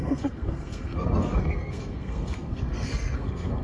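Wind buffeting the microphone throughout, with a brief high-pitched cry about three seconds in.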